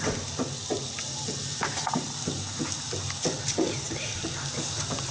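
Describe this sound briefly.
Shrimp grilling on a grill pan over a portable butane stove: a faint sizzle with scattered, irregular pops and crackles.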